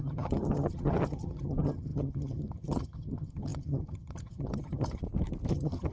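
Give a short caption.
Handling noise from a covered camera rubbing and knocking against clothing or skin.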